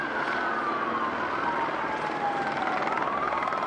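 Emergency vehicle sirens wailing, two overlapping tones slowly rising and falling, over a loud steady din.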